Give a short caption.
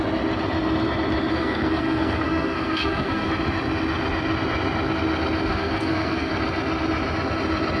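Sound decoder in an HO-scale Athearn Genesis FP7 model diesel locomotive playing a steady diesel engine drone.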